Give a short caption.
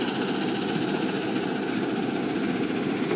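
Crushing and screening plant running steadily: constant diesel machinery noise mixed with crushed rock pouring off the stacker conveyor onto the pile, with a few sharp knocks.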